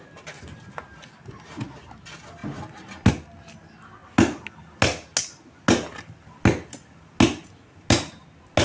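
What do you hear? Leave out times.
Bolo (machete) chopping firewood.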